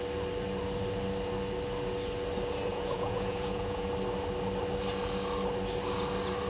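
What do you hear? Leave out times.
Insect chorus: a steady, high-pitched trill, over a steady low hum made of several constant tones.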